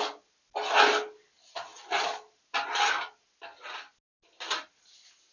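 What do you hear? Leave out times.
A brush spreading paint stripper over an enamelled bathtub.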